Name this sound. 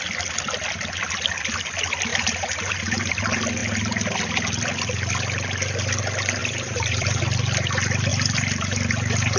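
stream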